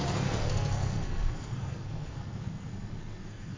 Bunyi no.4 mobil start dan ambient
Car, Engine